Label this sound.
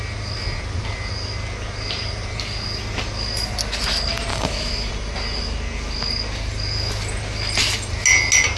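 cricket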